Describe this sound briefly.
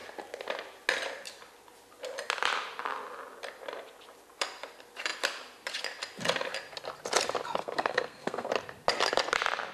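Plastic lids and cones of a dog puzzle board clattering, clicking and knocking as a dog noses and paws at them to get at the treats underneath, in an irregular stream of small hard knocks.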